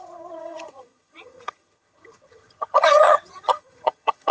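A chicken squawking loudly about three seconds in, as if grabbed and held, then breaking into short, quick clucks near the end; a shorter pitched call sounds at the start.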